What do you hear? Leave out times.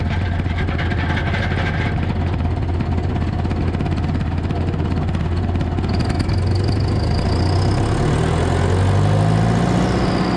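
Fendt tractor's diesel engine running steadily.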